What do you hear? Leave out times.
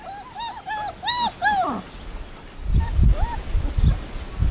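Four-week-old puppies whining.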